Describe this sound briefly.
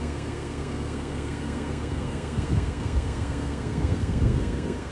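JCB telehandler's diesel engine running steadily, with a few short knocks over it.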